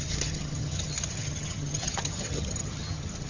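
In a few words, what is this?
wind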